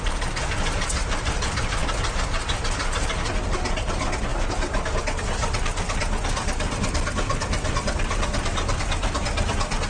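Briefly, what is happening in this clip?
Avery 40-80 prairie tractor's large engine running steadily, heard up close from the operator's platform.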